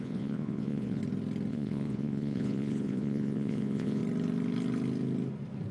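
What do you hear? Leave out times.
Harley-Davidson Nightster's air-cooled 1200 cc V-twin, running through Vance & Hines Big Radius pipes, pulling through the gears.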